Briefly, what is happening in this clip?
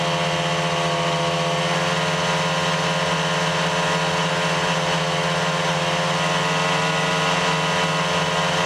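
Snowmobile engine running at steady cruising speed along the trail.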